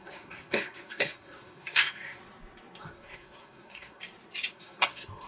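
Scissors snipping paper: short sharp metallic clicks at irregular intervals, the loudest about two seconds in.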